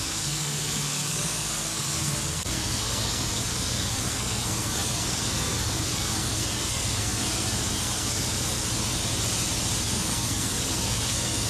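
Compressed-air gravity-feed spray gun hissing steadily as it sprays epoxy primer, with a steady low hum underneath that grows louder about two and a half seconds in.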